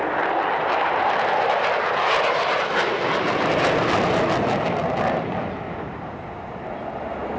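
Jet noise of Mitsubishi F-2 fighters, each with a single turbofan, flying past during a display: a loud rushing noise with crackling about two and a half to four and a half seconds in, then falling off about five and a half seconds in and building again near the end.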